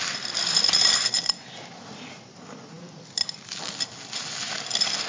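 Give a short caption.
Dry, dusty clay soil crumbled in the hand.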